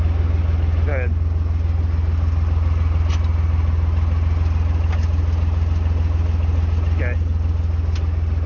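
Deutz Allis 6250 tractor's diesel engine idling steadily, with a few sharp ticks.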